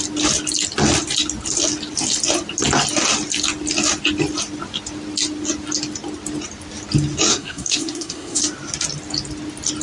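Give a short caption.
Close-miked hand-eating sounds: fingers squishing and mixing rice with dal on a plate, and wet chewing and lip smacks, made up of many small irregular clicks and squelches. A faint steady low hum sits underneath.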